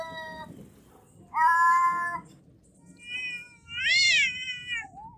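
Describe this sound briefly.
Domestic cats meowing: a string of separate meows of varying length, opening with a long falling meow.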